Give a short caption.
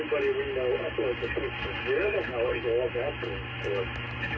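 A man's voice received on the 75-metre AM calling frequency (3.885 MHz) by a Flex-5000A and heard through its computer speakers. He talks without a break, with the radio audio cut off above about 3.5 kHz and a steady low hum underneath.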